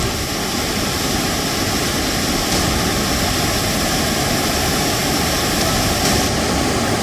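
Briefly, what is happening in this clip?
Floodwater of a swollen river rushing steadily past bridge piers, a loud, even, unbroken rush of water.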